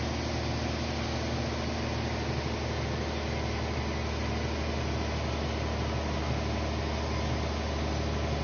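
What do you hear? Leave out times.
Large band sawmill running with a steady low machine hum while its blade cuts a slab from a big log.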